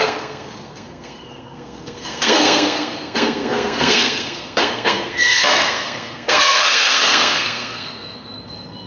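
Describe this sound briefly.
Steel slide vents being set onto pins and slid across a steel plate on a steel table: a dozen or so irregular metal clanks and scrapes, some ringing briefly.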